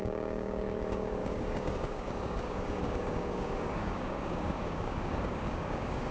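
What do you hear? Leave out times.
Honda Africa Twin 1000's parallel-twin engine running at a steady highway cruise, with wind and road noise.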